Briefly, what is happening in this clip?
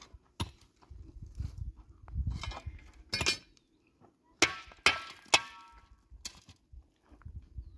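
Pickaxe striking stony soil: a series of sharp metal-on-stone strikes, some ringing briefly, with scraping of dirt and gravel between them.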